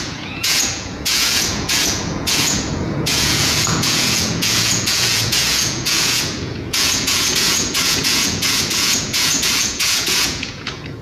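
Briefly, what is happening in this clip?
Gravity-feed paint spray gun hissing in many short bursts as the trigger is pulled and released.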